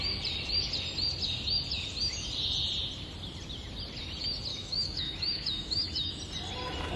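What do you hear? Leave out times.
Small birds chirping in a garden: many short, high notes repeated rapidly over a steady outdoor background hiss.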